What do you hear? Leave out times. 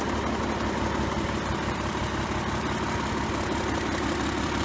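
Cummins ISM EGR inline-six diesel engine running on a test stand, idling steadily.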